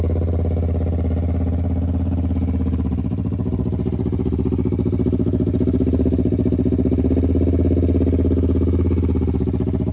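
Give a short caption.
Kawasaki Ninja 400's parallel-twin engine idling steadily through an M4 Racing full exhaust, cold, just after starting.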